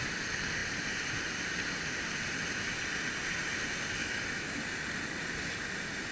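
Mountain torrent pouring over a small waterfall into a pool: a steady, even rush of water.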